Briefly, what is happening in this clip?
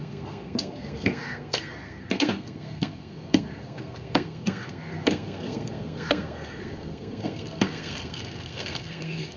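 Large knife cutting a trevally on a wooden chopping block.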